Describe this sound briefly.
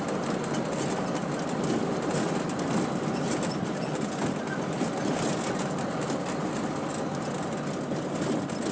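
Heavy truck's engine running with rattling and road noise, heard from inside the cab; the noise swells briefly a few times.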